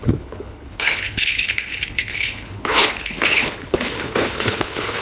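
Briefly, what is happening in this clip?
Hands handling trading cards in hard plastic holders and their packaging.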